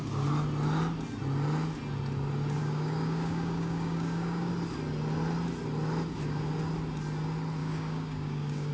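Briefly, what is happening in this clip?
Off-road 4x4's engine revving hard under load while it claws up a steep slope: the revs surge and drop in quick repeated bursts.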